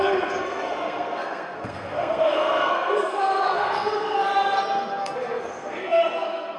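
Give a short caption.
Indoor basketball game in a reverberant sports hall: a basketball bouncing on the hardwood court a few times, mixed with players' and spectators' voices calling out.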